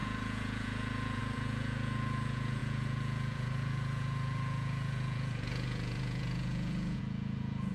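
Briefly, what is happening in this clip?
AGT QH12R mini excavator's engine running steadily under the operator's control, with a thin steady whine above the engine note.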